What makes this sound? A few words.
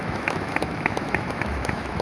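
crowd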